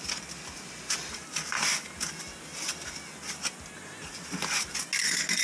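Light clicks and scrapes of hand work at a 3-inch ABS drain pipe in a concrete floor, with a louder clatter of a utility knife and a plastic toilet flange on concrete about four and a half seconds in.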